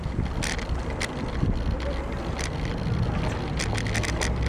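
Ride noise from a bicycle on paving stones: a low rumble of tyres and wind on the microphone, with scattered rattles and clicks from the bike.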